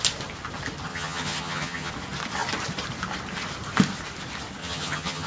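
Nearly five-week-old puppies eating together from a shared feeding dish: faint lapping, smacking and small clicks throughout, with a sharper knock near the start and another about four seconds in.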